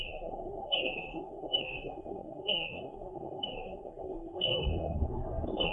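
A bird repeating a short, falling chirp about once a second, over a steady low rumble that grows louder a little before the end.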